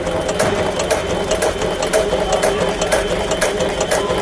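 Sailrite Ultrafeed walking-foot sewing machine, driven by a Workhorse servo motor, stitching slowly through a coil zipper on clear vinyl. A steady motor hum runs under a click about twice a second, one for each stitch.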